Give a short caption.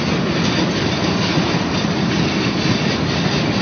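Freight cars of a long mixed train rolling slowly past on steel wheels: a steady rumble with scattered clicks and clanks as the wheels pass over the rail joints.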